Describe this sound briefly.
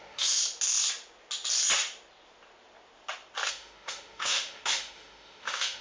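X-Shot toy foam-dart shotgun being cocked and fired again and again: a string of sharp plastic clacks and snaps, some in quick pairs.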